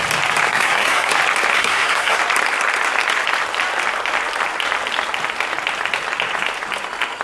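Audience applause: many people clapping, a dense, steady patter that starts suddenly and slowly weakens.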